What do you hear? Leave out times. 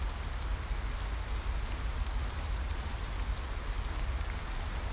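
Steady rain: an even hiss of falling water with scattered ticks of single drops over a low rumble, unchanging throughout.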